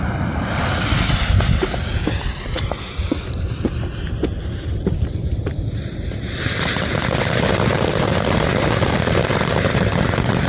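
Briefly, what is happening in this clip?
Weco Ocean of Lights firework fountain spraying sparks.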